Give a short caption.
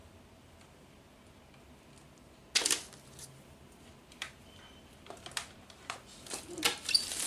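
Scattered clicks and knocks of cables and a power adapter being handled and plugged in.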